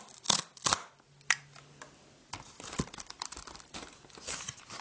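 Cardboard Choco-Pie box being torn open by hand: three sharp tears in the first second, then fainter scratches and crinkles of the cardboard.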